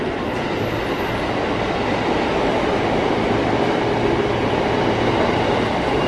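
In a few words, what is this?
train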